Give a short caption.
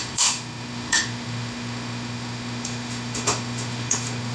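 A spoon clinking against a metal pan and a ceramic plate as béchamel sauce is spooned out and served: a handful of sharp taps.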